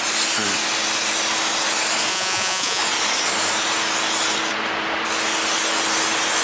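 Handheld air-powered spray gun hissing steadily as it sprays cleaner onto a greasy engine block, the hiss cutting out briefly twice when the trigger is let go.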